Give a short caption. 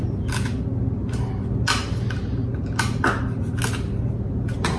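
Irregular clicks and scrapes of a hard Kydex plastic holster being handled and flexed open while its mounting screws are tightened, with a few sharper clicks.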